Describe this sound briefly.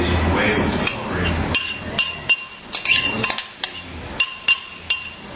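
A kitchen utensil clinking against a sieve and bowl while pushing an olive oil, herb and lemon vinaigrette through the sieve.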